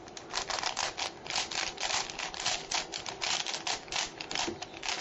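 A 3x3 Rubik's cube being turned quickly by hand: a rapid, irregular run of plastic clicks and clacks as the layers snap round, starting about half a second in. The turns are an algorithm that moves an edge piece into its place in a blindfolded solve.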